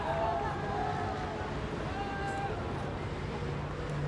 江子翠河濱公園, Banqiao Dist., New Taipei City - Softball Field
Softball Field, Traffic Sound
Zoom H4n +Rode NT4
New Taipei City, Banqiao District, 土城堤外機車專用道, 19 January 2012